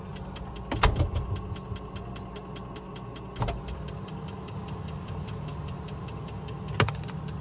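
Refrigerator running with a steady low hum and an even faint ticking, about four ticks a second. Knocks from the door and containers being handled come about a half, three and a half and six and a half seconds in.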